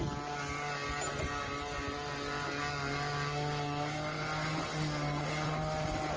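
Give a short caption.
Handheld electric power sander running against a boat hull, sanding off bottom paint.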